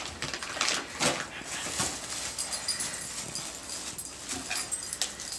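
Plastic wrapping crinkling and cardboard rustling as dog toys are pulled out of a box, mixed with faint dog noises from a chocolate Labrador.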